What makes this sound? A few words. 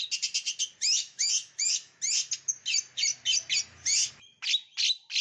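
shrike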